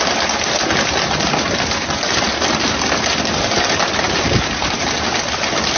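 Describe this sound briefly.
A fishing boat's engine running steadily under a constant hiss of water spray and splashing at the stern.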